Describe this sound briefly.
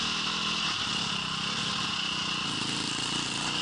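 Small off-road engine running under load, its pitch rising and falling as the throttle opens and closes, with a steady high hiss over it.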